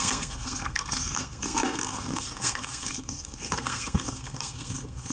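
Cardboard display box being handled and folded, with scattered small clicks and soft rustles. The sharpest click comes about one and a half seconds in.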